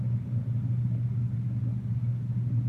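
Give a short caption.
Kitten purring steadily close to the microphone while being petted, a continuous low fluttering hum.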